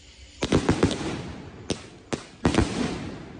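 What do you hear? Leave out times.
Three Dead Heat multi-shot firework cakes fired together.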